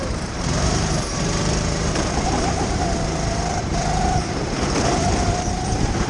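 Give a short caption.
Kart engine heard onboard at racing speed, its pitch climbing as it accelerates and dropping back as it lifts and brakes for corners, over a steady rushing noise.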